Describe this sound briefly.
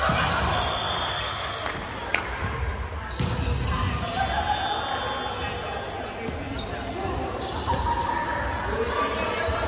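Volleyballs being struck and bouncing on a wooden gym floor, with a few sharp smacks.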